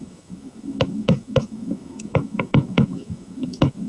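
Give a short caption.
About a dozen faint, irregular clicks and taps of handwriting on an iPad's glass touchscreen.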